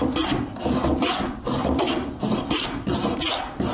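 Hand plane shaving wood in short, quick strokes, two or three a second, as the bench top is planed flush with the apron.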